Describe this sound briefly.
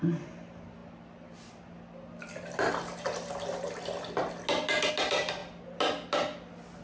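Kitchen utensils and dishes clinking: a few separate knocks early on.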